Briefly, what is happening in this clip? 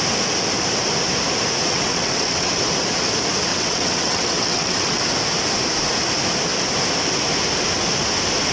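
Flash-flood water rushing over the rocky rapids of a waterfall stream.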